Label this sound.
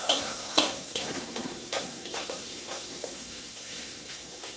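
frying pan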